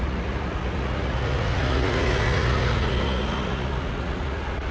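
Motor traffic heard from a moving motorbike: a steady engine hum over road and wind noise, with an engine sound that swells and fades about midway through.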